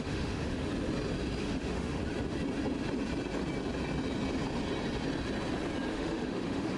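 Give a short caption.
Freight train's boxcars and covered hoppers rolling past, a steady rumble and rattle of steel wheels on the rail.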